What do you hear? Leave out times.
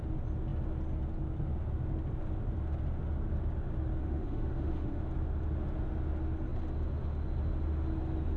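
Heavy rigid truck's diesel engine and tyres heard from inside the cab while cruising at a steady freeway speed: a steady low drone with a constant hum above it.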